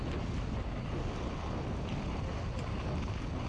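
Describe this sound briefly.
Steady wind rush buffeting the microphone of a GoPro mounted on a fat bike, with the tyre running over packed snow, as the bike rides fast down a snow-covered ski slope.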